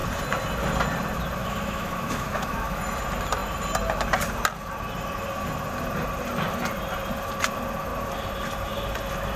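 Steady street noise with a constant hum, and a few sharp clicks from a vendor's plastic mixing mug and plates being handled, bunched about halfway through with one more a few seconds later.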